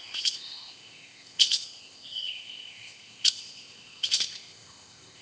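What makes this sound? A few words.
birds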